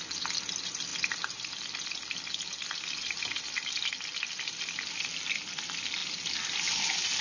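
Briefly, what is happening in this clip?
Rohu fish head halves sizzling and crackling as they fry in hot mustard oil in a steel kadai.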